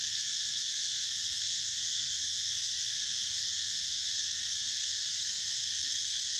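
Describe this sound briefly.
Loud, steady chorus of insects, pitched high and unbroken.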